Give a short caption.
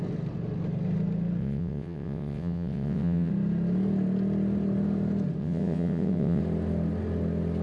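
Off-road 4x4's engine running as it crawls slowly along a rough dirt trail.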